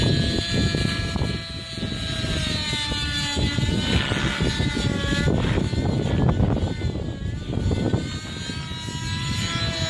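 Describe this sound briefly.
Nitro glow two-stroke engine and rotors of a TSA Infusion 600N Pro radio-controlled helicopter in flight. The engine whine rises and falls in pitch as the helicopter manoeuvres overhead.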